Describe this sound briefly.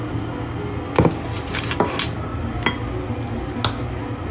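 Metal spoon clinking against a ceramic bowl while stirring barbecue sauce: five or six sharp clinks spaced irregularly.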